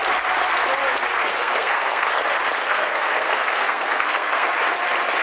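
Large crowd clapping, a dense steady applause.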